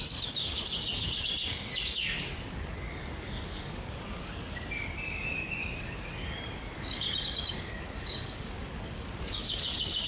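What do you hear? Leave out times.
Birdsong over a steady background hiss.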